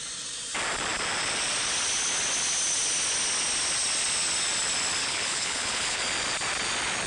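Dassault Mirage F1's Atar turbojet running on the ground with a high turbine whine; about half a second in, its exhaust blast sweeps over the microphone and a loud, even rush of noise swamps everything, then stops abruptly.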